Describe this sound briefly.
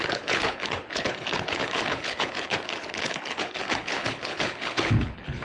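Plastic wrapping on a rolled area rug crinkling and rustling as it is handled and pulled loose, for most of the clip.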